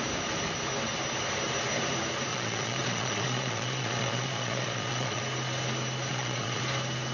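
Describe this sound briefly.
1985 Indesit 822 washing machine spinning its drum at about 400 rpm, a steady motor-and-drum hum with a high whine.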